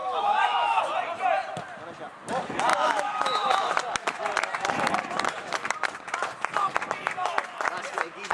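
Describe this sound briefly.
Footballers and spectators shouting across an outdoor pitch during a match.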